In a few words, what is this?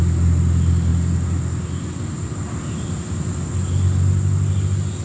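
rumble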